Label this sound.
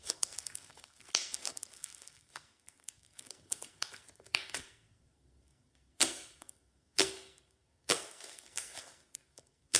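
slime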